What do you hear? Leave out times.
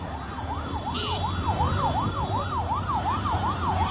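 Emergency vehicle siren on a fast yelp.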